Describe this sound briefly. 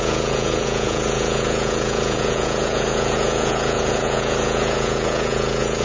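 Honda-powered Simpson MegaShot gas pressure washer running steadily, with the hiss of its green-tip spray blasting water across wooden deck steps.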